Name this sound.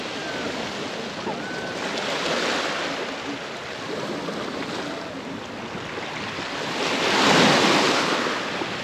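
sea waves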